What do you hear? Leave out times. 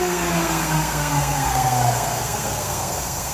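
Electric hand planer running with a steady high whine, its pitch sagging briefly now and then as the blades bite into the pine slab.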